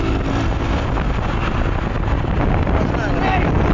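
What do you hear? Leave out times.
Engine of a moving motor vehicle running steadily, with a strong low wind rumble on the microphone.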